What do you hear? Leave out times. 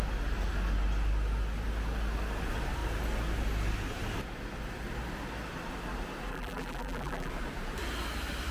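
Busy city road traffic: cars and double-decker buses passing.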